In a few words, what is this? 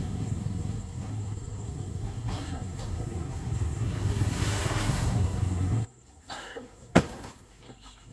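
engine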